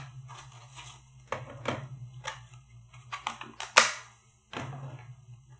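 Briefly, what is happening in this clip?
Rummaging for a pinning tray: hard objects being picked up, shifted and set down, giving a string of clicks and knocks.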